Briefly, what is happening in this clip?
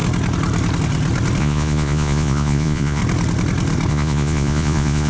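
Outboard motor running steadily at low trolling speed, pushing an inflatable boat, heard close from aboard.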